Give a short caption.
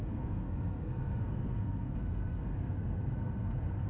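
Steady roar of a jet airliner's cabin on approach with flaps extended: engine and airflow noise heard at a window seat over the wing.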